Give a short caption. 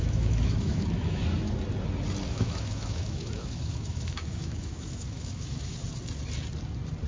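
An egg and a beef patty sizzling on a steel flat-top griddle, while a metal spatula and a slotted scraper click and scrape against the plate as the egg is folded around the patty. A steady low rumble runs underneath.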